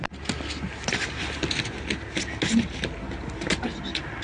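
Footsteps crunching on a dry, stony dirt path: a run of irregular steps, about two a second, over a low steady hum. There is a sharp click just after the start.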